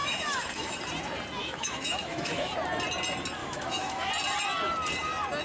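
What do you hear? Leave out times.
A group of football players and coaches talking and calling out over one another in an overlapping babble of voices, with no single voice standing out.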